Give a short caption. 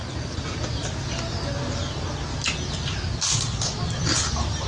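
A person chewing food, with scattered sharp crunches and mouth clicks.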